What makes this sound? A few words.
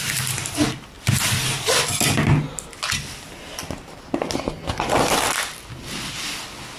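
plastic film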